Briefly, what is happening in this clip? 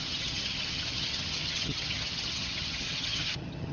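Streaky bacon sizzling and crackling in a frying pan on a portable gas stove.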